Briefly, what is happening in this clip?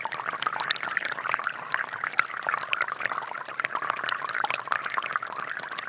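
Thin jets of water from a homemade plastic-bottle fountain falling onto wet stones in a plastic tray: a steady splashing made of many small drops.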